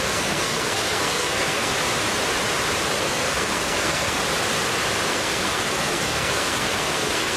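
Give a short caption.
Stream cascading over rocks.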